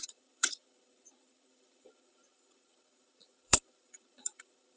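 Screwdriver tip picking and scraping at the plastic sight glass in a Honda VFR750 clutch master cylinder, breaking the plastic out: scattered small clicks and scratches, with one sharp snap about three and a half seconds in.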